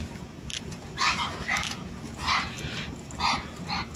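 A Brussels Griffon and a Border Terrier play-fighting, with about six short dog vocal bursts spread across the four seconds.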